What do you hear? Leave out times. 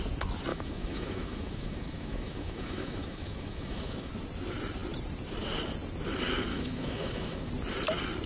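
Insects buzzing steadily at a high pitch.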